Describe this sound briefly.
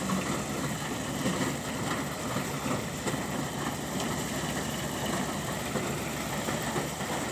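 Gunung Biru corn combine harvester at work in standing corn: its engine running steadily under the clatter of the corn header as it takes in the stalks.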